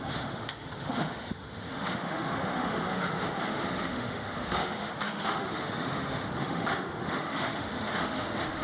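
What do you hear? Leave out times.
Garbage truck's diesel engine running as it moves along the street emptying carts.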